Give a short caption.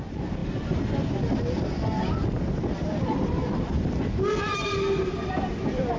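Steam-hauled passenger train running, heard from inside the coach: a steady low rumble of wheels on rail.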